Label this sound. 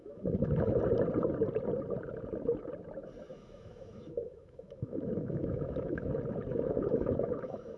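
scuba bubbles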